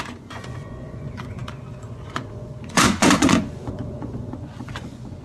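Metal tube frame and plastic fittings of a Chicco Next2Me bedside crib clicking and knocking as it is fitted together, with a quick run of loud knocks about three seconds in.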